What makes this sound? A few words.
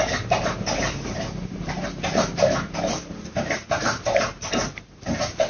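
dog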